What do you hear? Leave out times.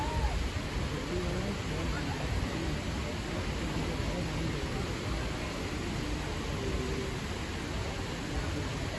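Steady rush of water cascading down artificial rock waterfalls into a pool, with a crowd's chatter in the background.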